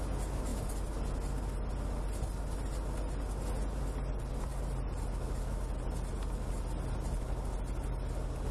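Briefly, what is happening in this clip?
Steady engine and road noise inside a motorhome's cab cruising at highway speed: a constant low rumble with tyre hiss above it.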